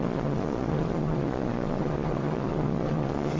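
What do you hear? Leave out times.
Wind noise on the microphone of a camera mounted on the roof of a moving car, over steady road and tyre noise with a constant low drone, the whole turned well down.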